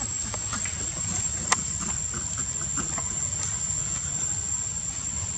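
Insects, crickets or cicadas, droning on one steady high-pitched note over a low rumble, with a single sharp click about one and a half seconds in.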